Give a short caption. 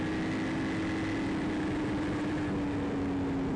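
Snowmobile engine running loud and steady while riding a trail, its pitch dipping and rising a little as the throttle eases and picks up.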